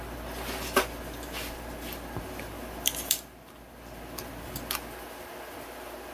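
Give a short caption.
A handful of sharp plastic clicks and snaps as a cut-out piece is worked and pulled free of a motocross side number plate with a hand tool.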